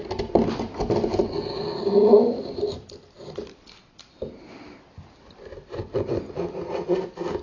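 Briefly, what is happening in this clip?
Hand-forged swan neck gouge cutting into a wooden board.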